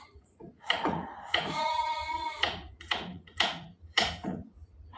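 A goat bleating: one long call of just over a second in the middle, and another starting at the very end. Between the calls come several sharp knocks of a small knife cutting against a wooden board.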